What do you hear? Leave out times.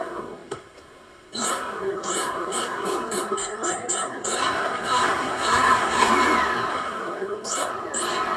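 A brushless electric motor driven by an open-source VESC speed controller, whining as it speeds up and slows under throttle.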